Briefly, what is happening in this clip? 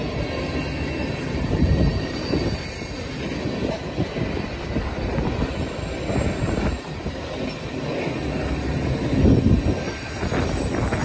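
Freight train of ethanol tank cars rolling past close by: a steady rumble of steel wheels on the rails with thin high wheel-squeal tones and a few heavy knocks.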